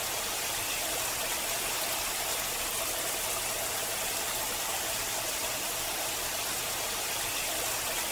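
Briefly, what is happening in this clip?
Water streaming and splashing down a steep rock face, a steady even noise.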